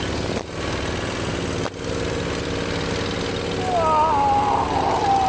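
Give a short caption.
Engine of a walk-behind tractor (motoculteur) running steadily as it pulls a loaded trailer along a dirt track.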